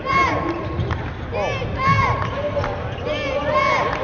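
Live basketball play on a hardwood court: sneakers squeak in short bursts three times and a ball is dribbled, over the background voices of the arena.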